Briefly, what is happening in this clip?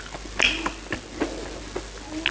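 Close-miked chewing with the mouth closed: soft, moist mouth clicks and small crunches at an uneven pace.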